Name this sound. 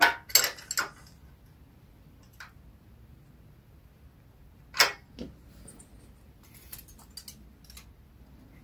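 hand tools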